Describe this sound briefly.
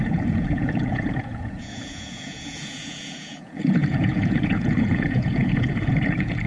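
Scuba diver breathing through a regulator underwater: a short hiss on each inhale.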